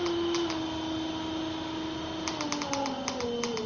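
MotorGuide Xi3 electric trolling motor spinning its prop out of the water, a faint, very quiet whine that steps down in pitch several times as its speed drops. A few light clicks come in the second half.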